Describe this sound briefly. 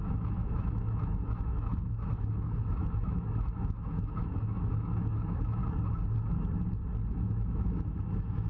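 Steady rush of wind on the microphone of a camera riding on a road bike at speed, with the hum of the bike's tyres on tarmac.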